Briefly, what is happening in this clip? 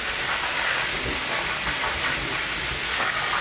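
Steady hiss of rushing water from a waterfall, even throughout, with a few faint ticks over it.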